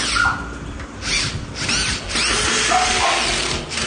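Cordless drill/driver driving 1.5-inch Phillips (star) screws through a stainless steel hinge into a wooden door, in several short runs with brief pauses; the longest run comes near the end.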